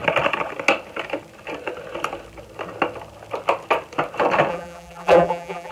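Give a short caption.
Cardboard product boxes and skincare bottles being handled and unpacked: scattered clicks, taps and crinkling.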